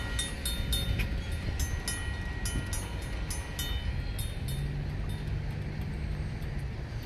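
Railroad crossing bells, including a Safetran mechanical bell, ringing at about three strikes a second as the gates rise after the train has cleared; the ringing fades and stops about four seconds in. Under it a low rumble runs throughout, and a low steady hum comes in from about four and a half to six and a half seconds in.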